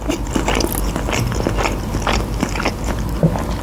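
A mouthful of sushi roll being chewed close to the microphone: a scatter of short, irregular wet mouth clicks.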